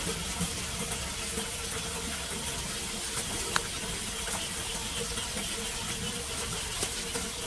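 Steady wash of rainwater on a flooded street, with a faint steady hum beneath it and a couple of small clicks.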